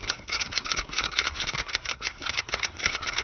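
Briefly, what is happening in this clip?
Keyboard typing.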